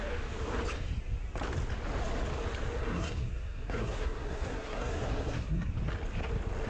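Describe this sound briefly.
Wind buffeting the microphone of a mountain bike ride, with tyres rolling on a dirt trail and the bike rattling over rough ground in irregular knocks.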